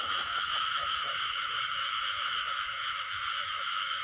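Breeding chorus of rice-field frogs calling: a steady, unbroken drone from many animals, with softer low croaks repeating underneath.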